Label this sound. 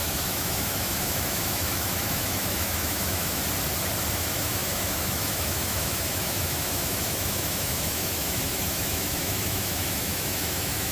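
waterfall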